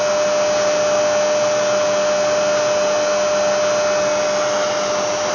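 Steady electrical hum: one clear constant tone with a few weaker ones beneath it, over a faint even hiss.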